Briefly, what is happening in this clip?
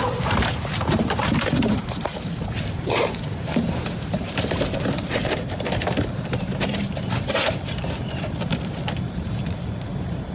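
Belgian Malinois puppies' paws scrabbling and knocking on a small wooden agility ramp topped with artificial turf.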